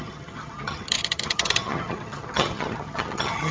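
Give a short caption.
A large sheet of drawing paper being held up and handled: rustling and crackling.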